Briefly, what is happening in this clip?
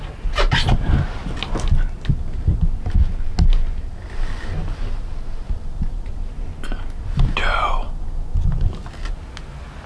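Two people whispering.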